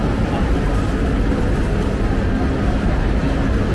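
Steady city street ambience: an even low rumble of urban background noise.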